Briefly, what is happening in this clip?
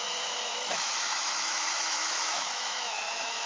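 Bench drill press motor running while drilling through a metal bar.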